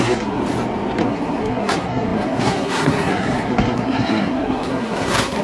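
Scattered light crinkles and taps of plastic and cardboard packaging over a steady low background hum.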